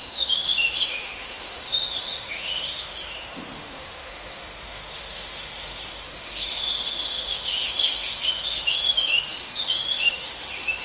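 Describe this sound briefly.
Several songbirds singing, overlapping phrases of high chirps and rapid trills that come and go, over a faint steady hum.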